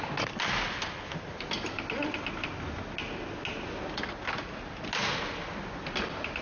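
A model of Thimonnier's early chain-stitch sewing machine being worked, its mechanism clicking and clattering in runs of quick ticks. Two louder knocks come about half a second in and about four and a half seconds in. The machine stitches only fitfully.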